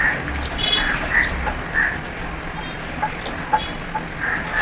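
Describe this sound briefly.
Wooden spatula scraping and tapping sticky grape chutney out of a non-stick frying pan into a bowl: faint scrapes and scattered small clicks, with a few soft, short chirping sounds among them.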